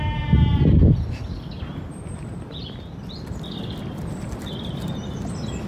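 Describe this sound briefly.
Zwartbles sheep bleating.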